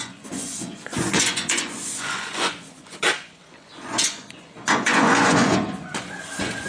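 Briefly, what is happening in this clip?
Sheet-metal toolbox, held together with clecos, being turned over and handled on a workbench: a string of irregular metal clunks and knocks, with scraping and sliding between them.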